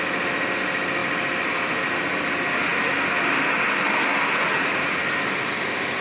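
Steady mechanical drone, swelling slightly about three to four seconds in.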